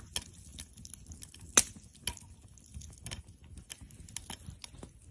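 Wood campfire crackling, with irregular sharp pops, the loudest about one and a half seconds in.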